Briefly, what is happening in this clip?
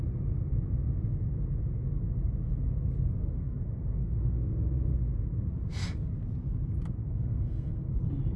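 Steady low road and engine rumble of a moving car, heard from inside the car.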